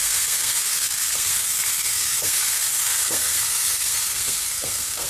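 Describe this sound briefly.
Boiled jackfruit pieces sizzling in hot oil in a wok as they are stir-fried, with a spatula scraping and knocking against the pan.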